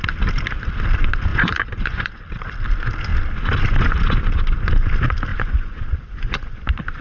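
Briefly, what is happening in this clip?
Downhill mountain bike descending a dirt trail at speed: knobby tyres rumbling over dirt and rocks, with frequent sharp knocks and rattles from the bike over bumps and wind buffeting the microphone.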